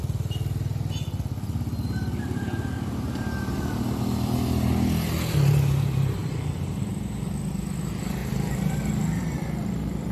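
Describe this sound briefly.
A motor vehicle engine idling with a steady low rumble.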